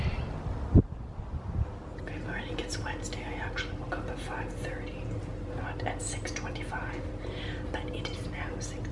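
A person whispering softly over a steady low hum, with a single thump about half a second in.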